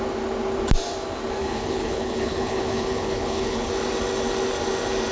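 TIG welding arc on aluminized mild steel exhaust pipe, fusion welded without filler. The arc strikes with one sharp crack about a second in, then runs as a steady hiss and buzz over the welder's hum.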